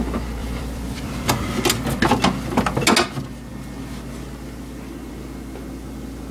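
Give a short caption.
A refrigerator crisper drawer being handled and a plastic bag of apples inside it rustled, in three bouts of rustling and clicks.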